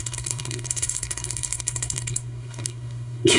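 A plush cat toy is handled, giving a rapid run of light clicks for about two and a half seconds, then a brief rustle with a short rising squeak near the end.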